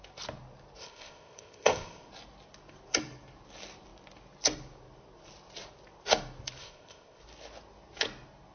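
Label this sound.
slime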